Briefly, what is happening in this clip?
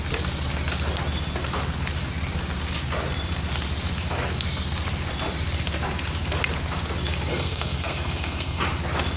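Amazon rainforest insect chorus: a steady, shrill high-pitched drone over a low steady rumble, with scattered faint ticks and patters.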